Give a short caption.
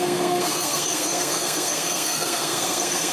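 Disc sander running with a steady hum while a wooden block is pressed against the spinning sanding disc; the grinding rasp of wood on abrasive comes and goes several times as the piece is pressed on and eased off.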